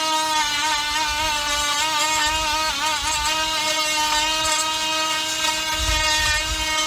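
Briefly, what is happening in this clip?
A cordless power saw cutting a notch into a pressure-treated 4x4 post.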